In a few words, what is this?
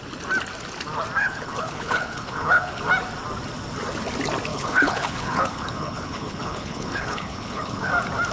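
waterfowl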